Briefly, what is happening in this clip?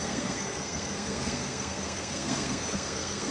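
QZ1300-2 paper-cutting machine running: a steady mechanical noise with a thin, constant high whine over it.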